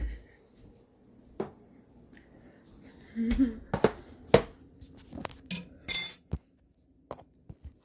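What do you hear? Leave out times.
Scattered knocks, clicks and clatter of a plastic food-storage container and spoon being handled and set down on a kitchen counter, with a few dull handling thumps.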